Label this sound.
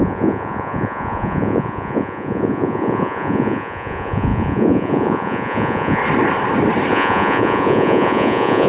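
airplane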